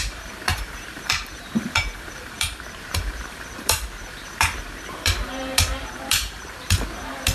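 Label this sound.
hoe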